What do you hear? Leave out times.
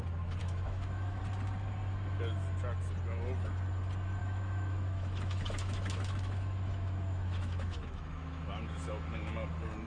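Caterpillar D10T dozer's V12 diesel running, heard from inside the cab as a steady deep drone.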